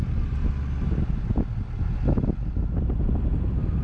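An engine idling, a steady low rumble, with a few short knocks or rustles over it.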